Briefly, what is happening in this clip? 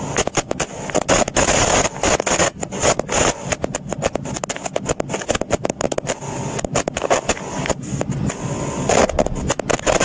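Choppy crackling static full of rapid clicks and drop-outs, a fake network-glitch sound that imitates an online call breaking up over a poor connection. A faint steady whine comes and goes under the crackle.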